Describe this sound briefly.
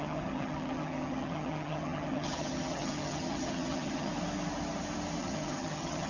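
Spray gun hissing as it sprays chrome solution, over a steady machine hum.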